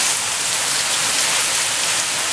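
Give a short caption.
Torrential rain hissing steadily as a heavy downpour.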